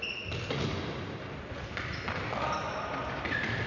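A futsal ball being kicked and thudding on a wooden sports-hall floor, a few sharp knocks with a hall echo after each, mixed with short high squeaks of players' shoes on the floor.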